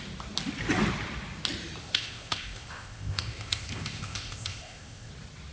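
Table tennis ball bounced on the table by a player preparing to serve: light, sharp ticks at uneven intervals that stop about four and a half seconds in, over a faint murmur in the hall.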